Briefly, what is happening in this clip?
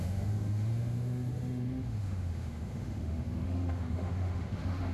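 Motor vehicle engine running steadily.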